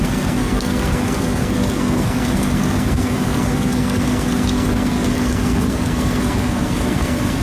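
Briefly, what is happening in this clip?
Water trickling and splashing down a stacked-stone fountain wall into its basin, steady throughout, with a steady low hum underneath.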